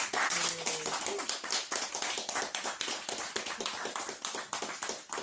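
A small group applauding: dense, fast hand-clapping that carries on steadily throughout.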